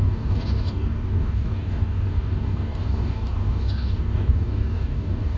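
A flock of sheep and goats bleating faintly a few times, about half a second in and again a few seconds later, over a steady low rumble.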